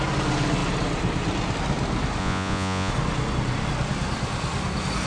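Road traffic: engines of passing vehicles running over a steady road noise.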